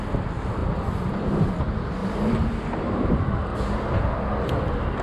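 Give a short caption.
City street traffic heard from a bicycle riding among cars: steady engine and road noise, with voices now and then.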